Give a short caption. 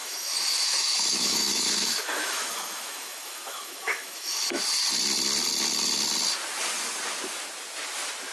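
A man snoring in his sleep.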